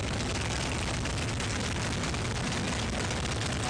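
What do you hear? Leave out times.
Loud, steady low rumble of many motorcycle engines running together, mostly Harley-Davidson V-twin touring bikes.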